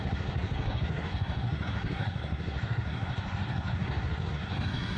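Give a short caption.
2020 Jawa Classic's single-cylinder engine idling steadily through its exhaust: an even, low, fast beat of exhaust pulses.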